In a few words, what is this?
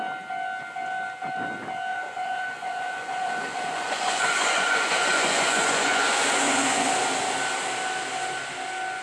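level crossing bell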